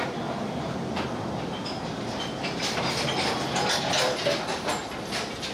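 Taipingshan Bong Bong train, a small narrow-gauge forest tourist train, rolling past with its open carriages clicking and clacking on the rails, with a few brief high squeaks from the wheels.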